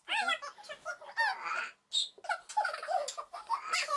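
Young children's high-pitched voices, chattering and squealing excitedly in short bursts without clear words, with a brief shrill squeal about halfway through.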